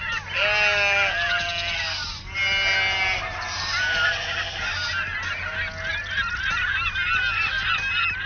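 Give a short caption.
A flock of birds honking, many calls overlapping at different pitches.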